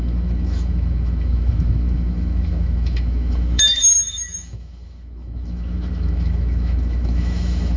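A bright metallic ring lasting about a second, about halfway through, as of a metal tool striking metal, over a steady low hum that drops away briefly just after the ring.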